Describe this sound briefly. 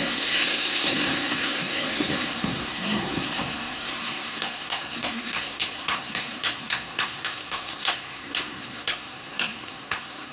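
Blended curry spice paste hitting hot oil in a pot and sizzling loudly, the sizzle fading slowly.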